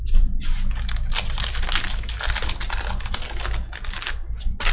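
Donruss Optic basketball hobby pack wrapper crinkling and tearing as it is ripped open by hand: a dense, rapid crackle for about four seconds, ending in a few sharp clicks.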